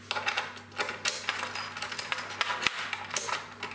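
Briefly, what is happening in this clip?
Small supplied metal wrench turning a nut on a bolt in a steel table-leg corner bracket, giving an irregular run of light metallic clicks and rattles as the nut is tightened. A faint low hum runs underneath.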